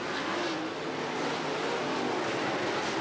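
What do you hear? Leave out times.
Race car engines running at speed on the track, loud and steady throughout.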